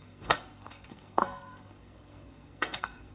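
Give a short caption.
Hands rubbing seasoning into a pork chop in a stainless steel mixing bowl: a few scattered knocks and scrapes against the bowl, one of them leaving the metal briefly ringing.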